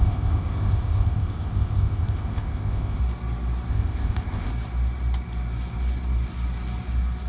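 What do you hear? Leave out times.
Sailboat's inboard engine running under way as a steady low hum.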